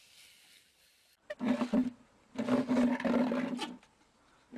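A cat growling from under an upturned terracotta flower pot, in three drawn-out bouts: a short one about one and a half seconds in, a long one, and another starting near the end.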